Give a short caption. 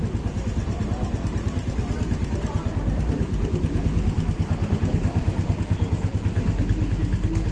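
Busy street ambience: indistinct voices and motor-vehicle noise.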